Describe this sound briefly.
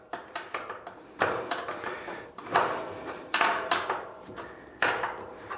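An adjustable wrench and steel nut clinking and scraping on a threaded rod as the nut is tightened onto a metal loft-ladder frame: irregular metallic clicks and taps.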